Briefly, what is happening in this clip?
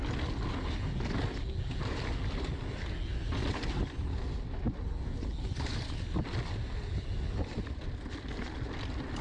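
Wind buffeting a chest-mounted action camera's microphone on a mountain bike at speed, with tyres on a dirt trail and the bike rattling and clattering over bumps.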